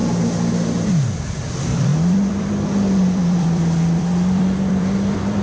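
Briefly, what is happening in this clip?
Yamaha personal watercraft (jet ski) engine running at speed, with water rushing and spraying along the hull.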